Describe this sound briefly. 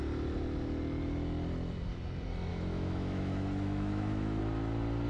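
Motorcycle engine under way, its pitch climbing and dropping back several times, the way revs rise through a gear and fall at a shift or when the throttle closes.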